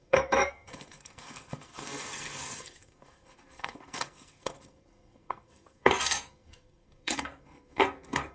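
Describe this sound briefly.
Glass jars clinking and knocking as they are set down on a stone countertop, with paper snack bags rustling. Roasted peanuts are poured from a paper bag into a glass jar.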